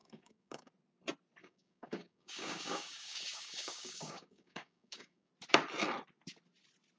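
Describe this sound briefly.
Knife cutting on a cutting board: scattered short taps and scrapes.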